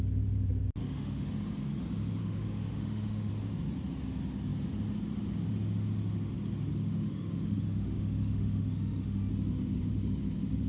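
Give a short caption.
Triumph Stag's 3.0-litre V8 engine idling steadily.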